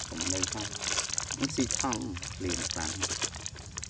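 Crinkly plastic snack bag rustling and crackling as it is handled, with a voice sounding over it.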